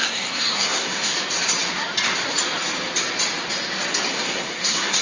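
Golf balls rolling and clattering through a ball-run sculpture's tracks: irregular sharp clicks and knocks, with a brief ringing tone as a ball strikes a chime near the start.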